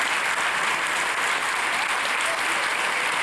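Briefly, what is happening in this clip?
A large audience applauding, a dense, steady clapping that doesn't let up.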